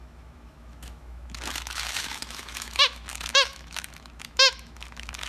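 Plush dog toys crinkling and rustling as they are handled, with three short, loud squeaks from a toy squeaker, the first about three seconds in and two more within the next two seconds.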